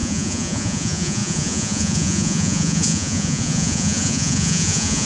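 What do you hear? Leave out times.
Steady outdoor background noise: a low rumble under a constant high hiss, with a few faint ticks.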